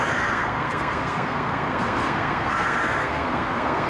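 Adult crow, a parent of a fledgling, giving two short harsh caws, one at the start and one just under three seconds in.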